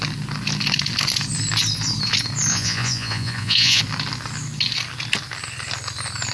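Kitchen knife peeling and cutting a red onion on a wooden stump chopping board: crackly scraping of the dry onion skin, with one sharp tap of the blade on the wood late on.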